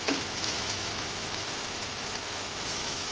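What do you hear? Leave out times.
Banana fritters deep-frying in a pan of hot oil: a steady, even sizzle of bubbling oil.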